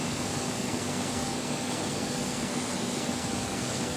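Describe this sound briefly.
BK37-8ZG screw air compressor running: a steady whir with a constant hum.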